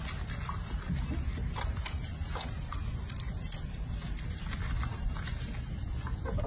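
Hands lathering a baby monkey's wet, soapy fur in a basin of water: soft rubbing and small splashes, with scattered light clicks.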